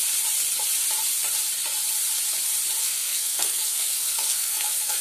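Diced potatoes with onions and green chillies sizzling in hot oil in a kadai, stirred with a wooden spatula that scrapes and taps against the pan now and then.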